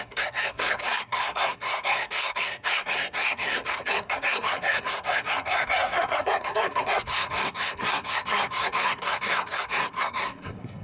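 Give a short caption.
Angle grinder with a sanding disc grinding a steel knife blade, its motor running steadily.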